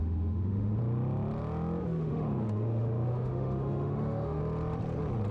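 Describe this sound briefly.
Buggy Kadron's air-cooled Volkswagen 1600 flat-four engine pulling the car up through the gears.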